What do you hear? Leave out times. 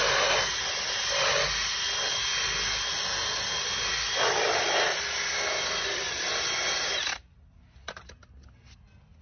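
DeWalt cordless drill spinning a round scrubbing attachment against a vinyl car door panel, running steadily with a couple of dips in level as it is worked over the panel.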